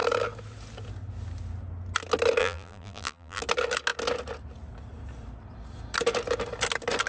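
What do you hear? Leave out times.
Freshly made ice cubes from a portable fridge's built-in ice maker clattering and rattling against a plastic container in repeated bursts of clicks, over a low steady hum.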